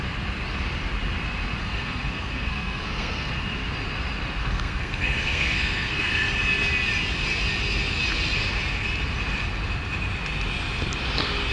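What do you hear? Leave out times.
Steady outdoor background rumble and hiss with no distinct single event.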